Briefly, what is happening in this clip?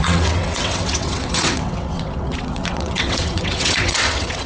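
Crinkling and tearing of a foil packet being opened by hand, with scattered sharp clicks of small plastic parts being handled, over a steady low hum.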